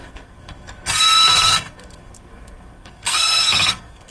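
Small electric screwdriver whirring in two short bursts, each under a second, backing out the two keyboard mounting screws of a laptop. The motor's pitch rises briefly as each burst starts.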